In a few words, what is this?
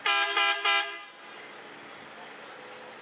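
vehicle horn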